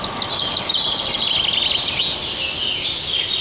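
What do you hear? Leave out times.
Small birds chirping and trilling, many short high notes in quick runs, over a steady outdoor background hiss that swells now and then.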